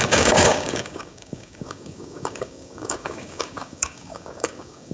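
Tissue paper rustling and crinkling as hands dig through it in a box, fading out after about a second, followed by faint scattered small clicks and crackles.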